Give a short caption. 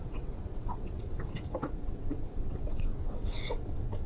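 Close-miked chewing and biting of a mouthful of meatball soup with noodles and rib meat, with many short wet clicks and smacks scattered throughout.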